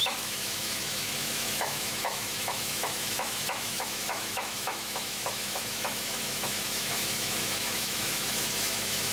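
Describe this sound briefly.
Chicken, bell pepper and red onion sizzling in oil in a frying pan, a steady hiss.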